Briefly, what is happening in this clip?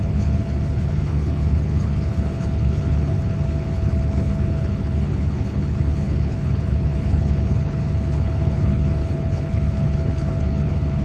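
Boeing 787-8 engines running at climb power, heard inside the cabin from a seat over the wing: a loud, steady low rumble with a faint steady whine above it.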